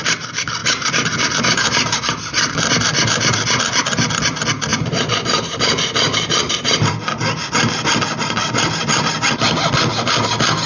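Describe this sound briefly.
Jeweler's saw blade cutting through thin sheet metal in quick, steady back-and-forth strokes, piercing out the background of an engraved design.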